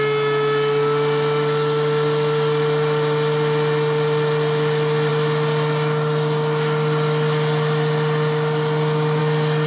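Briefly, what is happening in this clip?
DeWALT DW735X benchtop thickness planer running with a very loud, steady high whine.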